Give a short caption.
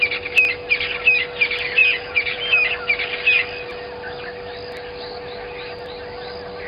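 Birds calling over a steady hum.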